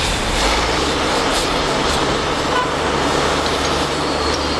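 Heavy diesel equipment running steadily under a loud, even rushing noise. A low engine hum steps up about a second in.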